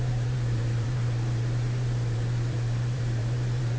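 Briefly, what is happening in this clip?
Steady low hum with an even hiss on the broadcast audio feed, with no commentary, after the call has been handed back to the studio.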